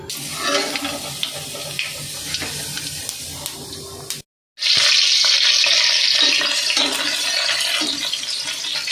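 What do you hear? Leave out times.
Hot oil sizzling in a steel kadhai as chopped garlic and ginger fry, with a metal spatula clinking and scraping against the pan as it stirs.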